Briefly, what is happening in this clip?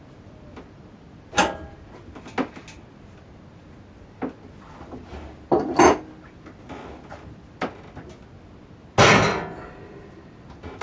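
Scattered metallic clinks and knocks from a spanner on the axle nut of a 1942 Delta 14-inch bandsaw's upper wheel while the tracking is being set, with the wheel turned by hand. The loudest knock.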